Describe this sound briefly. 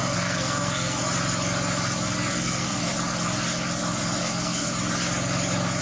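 Steady background hum and hiss that does not change, like distant traffic.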